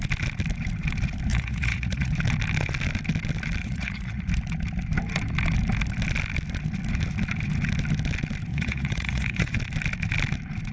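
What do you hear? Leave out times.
Mountain bike riding down a rough, stony grass track: a steady low rumble of tyres and wind on a handlebar-mounted camera's microphone, with frequent small rattles and clicks from the bike going over bumps.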